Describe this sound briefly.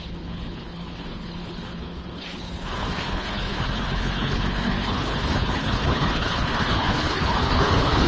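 Diesel engine of a first-generation single-car DMU 'bubblecar' working hard as the railcar accelerates.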